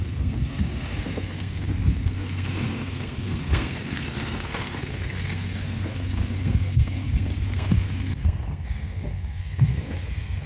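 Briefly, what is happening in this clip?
Skirt steak and a coiled chorizo sizzling on a grill, a steady hiss with small crackles over a steady low hum.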